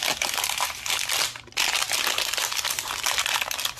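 The crinkly plastic wrapper of an LOL Surprise doll crackles and crumples steadily as hands work it open, with a brief pause a little under two seconds in.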